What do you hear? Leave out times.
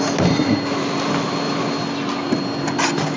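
A steady low machine hum with a few sharp knocks and clicks scattered through it.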